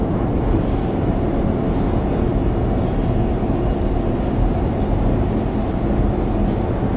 East Hollywood, Los Angeles, Kalifornien, USA - LA - underground station, early afternoon
LA - underground station vermont / santa monica, 2:30pm, distant voices, train arriving and leaving;